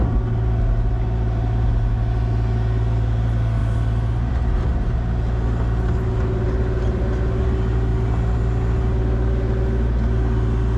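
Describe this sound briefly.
Engine of a piece of earthmoving equipment running steadily.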